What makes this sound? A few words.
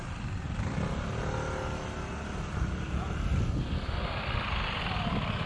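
wind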